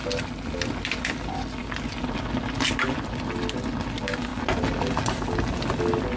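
Cooking in a pot of ramyeon: scattered sharp clicks and clinks of chopsticks and utensils against the pot as tofu and other food go in and the noodles are stirred, over a low bubbling of the broth.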